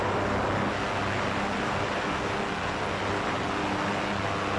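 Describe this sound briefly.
Industrial ultrasonic cleaner running, its water-filled stainless tank giving a steady, loud noisy hiss over a low hum.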